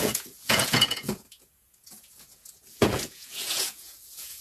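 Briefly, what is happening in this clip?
Cardboard box being opened and handled, with plastic-wrapped metal stool parts sliding out onto a table: rustling, scraping and clinking broken by several sharp knocks.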